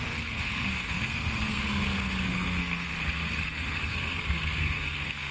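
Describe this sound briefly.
Reynard single-seater's 3.5-litre V6 engine driven hard on track.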